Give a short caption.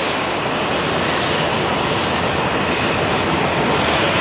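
Boeing 737 airliners on a wet runway.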